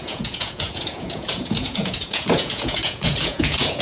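Dog moving about and searching, making an irregular run of faint, light clicks and taps, several a second.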